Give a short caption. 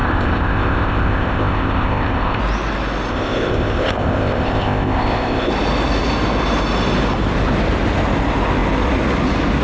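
Train rolling slowly over curved track and points, its wheels squealing in several high, steady tones over a rail rumble.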